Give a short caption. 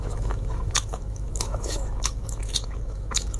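Close-miked mouth sounds of a person eating by hand: chewing and biting with many sharp crunchy clicks, over a steady low hum.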